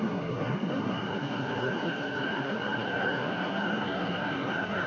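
Inside the motor car of a JR East E233-7000 series electric train pulling away after the doors close: a steady inverter whine comes in about half a second in over the rumble of the running gear, and a rising motor tone follows as the train gathers speed.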